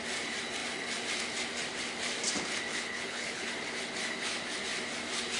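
Pair of cheap plastic gear motors on a two-wheeled self-balancing robot whirring and rattling steadily as they drive the wheels back and forth to hold it upright, with a steady high tone running through it.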